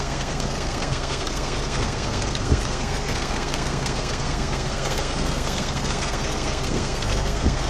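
Rain hitting a car's windscreen and roof, heard from inside the cabin over a low steady hum. Two soft knocks stand out, about two and a half seconds in and near the end.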